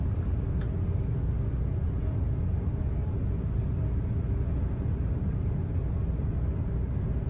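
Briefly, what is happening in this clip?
High-speed passenger boat's engines running steadily as it pulls away from its pier, a loud low drone with a steady hum, heard from the open deck.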